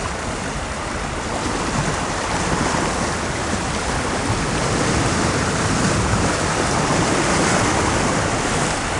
Soundscapes > Nature
Sea waves crashing rocks calm, distant seagull
rocks, sea, seashore, water, waves